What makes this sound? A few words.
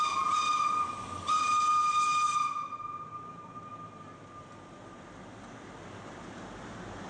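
steam locomotive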